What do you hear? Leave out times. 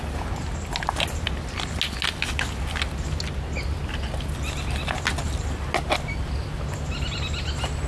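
Scattered clicks of clam shells knocking together and wet mud sloshing as the clams are scooped up by hand.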